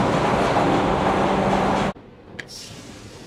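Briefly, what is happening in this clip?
Liquid silicone injection molding machines working.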